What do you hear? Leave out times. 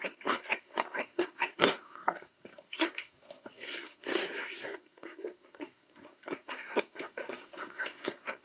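A person chewing food close to the microphone.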